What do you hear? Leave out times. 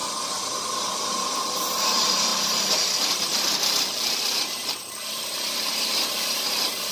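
Drill spindle on a CNC plasma cutting table running and drilling a hole in a metal plate, a steady whine with a loud hiss.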